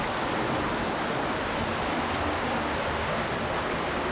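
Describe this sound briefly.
Fast-flowing underground stream cascading over rocks and a small waterfall: a steady, loud rush of water.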